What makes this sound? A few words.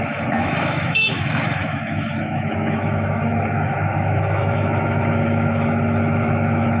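excavator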